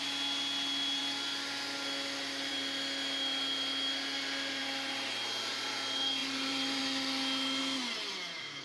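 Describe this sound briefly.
Electric blender motor base running empty, with no jar fitted.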